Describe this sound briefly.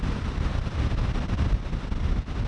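Strong wind buffeting the microphone in uneven gusts, a loud low rumble over the noise of rough surf.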